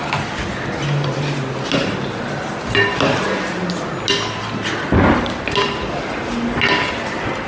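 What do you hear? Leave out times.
A metal spoon clinking and scraping against a metal bowl as thick salad dressing is scooped out, a quick run of ringing clinks.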